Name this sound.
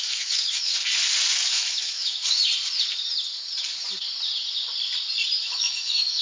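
chick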